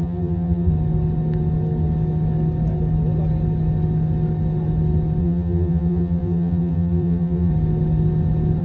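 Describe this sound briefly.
Airliner engines running, heard from inside the passenger cabin as a loud, steady hum over a constant rushing noise, with no change in pitch or level.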